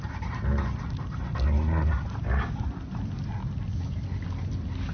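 Two-week-old German Shepherd puppies making small whimpers, grunts and breathing sounds while dozing, with a few short sounds about a second and two seconds in.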